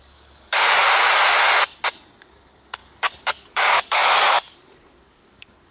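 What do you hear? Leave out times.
Scanner radio tuned to railroad traffic, giving a string of static bursts.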